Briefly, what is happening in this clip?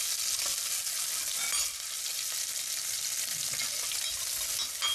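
Sliced onions sizzling in hot ghee and oil in a stainless steel pressure cooker, stirred with a steel ladle that clicks and scrapes against the pot.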